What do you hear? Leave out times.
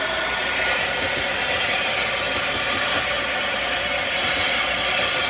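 Small handheld heat gun blowing steadily, drying freshly applied chalk paste on a stencilled chalkboard.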